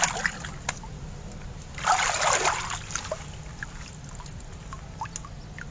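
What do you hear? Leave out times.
Shallow water sloshing and splashing in three short bursts as a person wades and moves among weeds, with a few sharp clicks between them.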